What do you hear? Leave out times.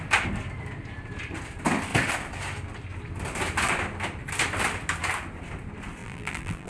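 Irregular scraping, cracking and knocking as a freshly cured fibreglass boat hull is pried loose and lifted off its mould.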